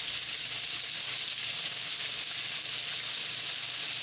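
Flour-dredged chicken strips frying in hot oil in a skillet: a steady, even sizzle.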